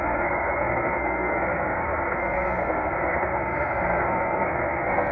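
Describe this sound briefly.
Shortwave static hissing from a Tecsun H-501x portable receiver in upper sideband mode as it is tuned up the 19-metre band through empty frequencies.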